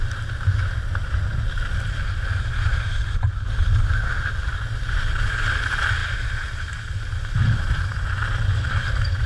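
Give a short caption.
Wind rumbling over a GoPro camera's microphone while skiing, with a steady hiss of skis sliding over snow; the noise drops out briefly a few times.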